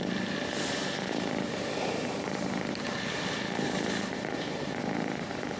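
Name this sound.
cat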